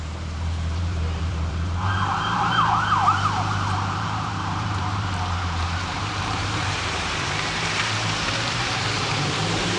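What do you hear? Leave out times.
High-performance car engines revving and accelerating hard.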